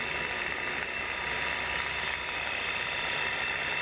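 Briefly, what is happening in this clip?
Electric countertop blender running steadily, its motor whining as it blends a drink in the jar.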